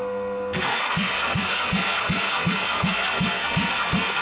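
Skoda 1.6 AEE 8-valve four-cylinder engine being cranked by its starter for a compression test, starting about a second in: a steady whirr with a low pulse roughly three times a second. The pulses are cylinder one's compression strokes, which build to about 10 kg/cm² on the gauge.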